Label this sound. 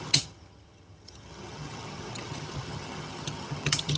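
phone housing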